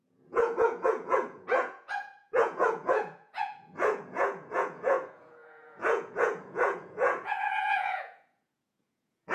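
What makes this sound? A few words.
dog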